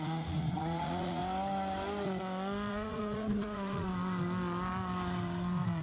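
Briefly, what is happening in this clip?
Tubular off-road buggy's engine revving up and held at high revs while the buggy drives through loose dirt.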